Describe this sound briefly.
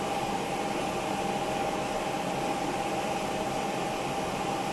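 Steady whirring hum of a running kitchen appliance fan, holding two steady tones without change.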